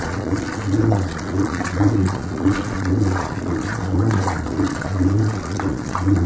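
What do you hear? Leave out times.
Servis Superheat Model M Mk 16 washing machine agitating a hot wash.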